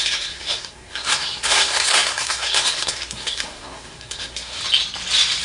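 Plastic package of googly eyes crinkling and rustling as it is handled and opened, in irregular bursts that are loudest about one to two seconds in.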